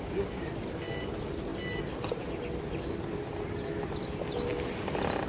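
Lakeside outdoor ambience: a steady low rumble of background noise with faint small-bird chirps repeating, mostly in the second half. Three short faint pips about a second apart near the start.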